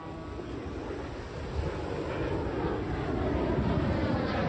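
An aircraft approaching overhead, its rushing engine noise building steadily louder with a sweeping, phasing quality.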